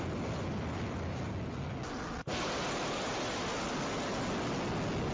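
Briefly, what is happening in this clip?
Ballistic missile's rocket motor at launch.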